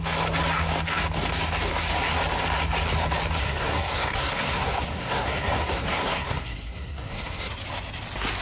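Paper towel rubbing and crinkling against the inside of a sewing machine's metal oil sump as the last of the oil is wiped out, with many small crackles and taps. It gets quieter about six and a half seconds in.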